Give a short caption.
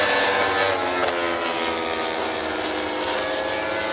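Racing motorcycles passing along the circuit one after another. The engine note rises and falls in pitch as each bike goes by, with several passes overlapping.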